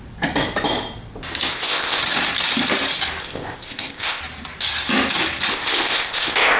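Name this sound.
hammer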